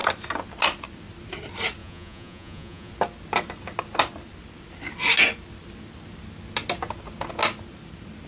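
Plastic LEGO plates clicking and knocking together as they are set down and fitted into place by hand: a scattering of separate sharp clicks, the loudest about half a second in, with a short rustling rub around the middle.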